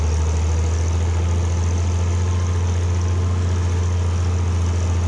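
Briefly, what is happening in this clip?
Diesel engine of an IHC 956 XL tractor running.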